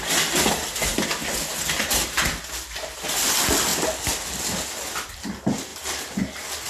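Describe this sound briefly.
Thin plastic carrier bag rustling and crinkling as it is carried and rummaged through by hand, in a run of short irregular crackles.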